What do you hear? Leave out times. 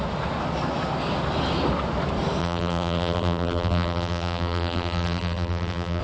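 Log truck's diesel engine running as the rig rolls slowly along a rutted dirt woods road.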